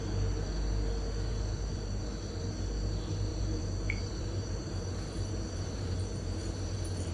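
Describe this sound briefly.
Crickets chirping at night.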